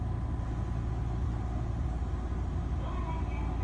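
Running noise inside a Meitetsu limited express train car: a steady low rumble of wheels and traction gear on the rails, shifting slightly about halfway through.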